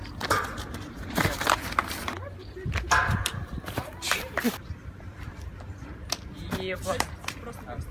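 Short voice calls and exclamations from a group of young men, mixed with scuffing footsteps and the run-up, take-off and landing of a flip off a railing onto grass a little past the middle.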